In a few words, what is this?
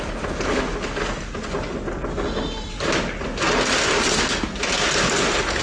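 sheep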